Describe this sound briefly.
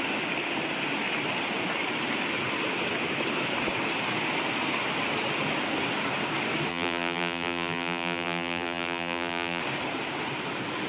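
Small rocky stream rushing over stones, a steady rush of flowing water.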